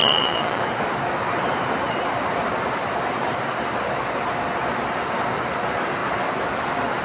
Place:
Ruifang, a place surrounded by natural enviroment.
Recording:
Taiwan Whistling Thrush's sound mainly.
Situation:
Early at morning, before sunrise.
Techniques:
Realme narzo A50